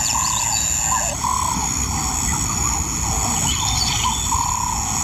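Lion cubs calling with short, rising-and-falling mewing cries, repeated every half second or so, over a steady high insect buzz.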